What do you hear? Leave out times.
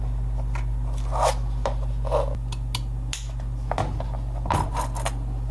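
Small hand tools and leather being handled on a workbench.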